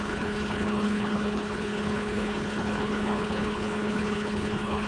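Perkins 4.108 diesel engine being cranked on its starter motor without firing, a steady even whine. The injection pump stays off until oil pressure builds, and the cold, thick oil of the long-idle engine makes the pressure slow to come up.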